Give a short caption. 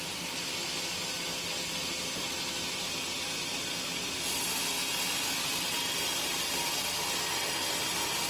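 Large band sawmill cutting a teak log, its blade running through the wood with a steady, dense rushing noise.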